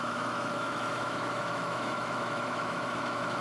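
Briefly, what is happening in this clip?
Bridgeport Series I vertical mill running steadily with a loud, even whine, most likely its spindle turning at speed.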